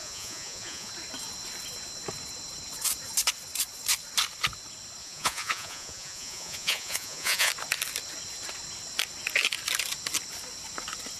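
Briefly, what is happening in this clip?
Husks being torn and stripped off fresh bamboo shoots by hand: irregular short, crisp tearing and snapping sounds, in clusters. Under them, a steady high drone of insects.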